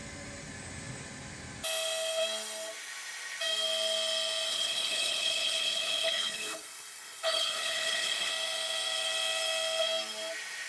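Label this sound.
face mill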